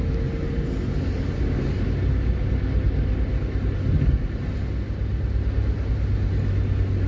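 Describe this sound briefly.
Car driving along a road, heard from inside the moving car: a steady low rumble of engine and tyres.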